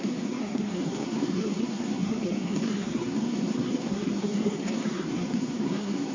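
A car engine idling: a steady low hum, with a couple of faint clicks partway through.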